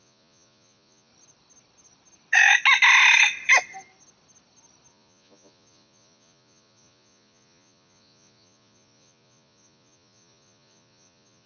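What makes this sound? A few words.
rooster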